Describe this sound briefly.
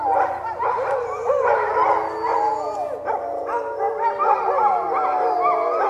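A pack of sled dogs howling in chorus, many overlapping wavering howls at once.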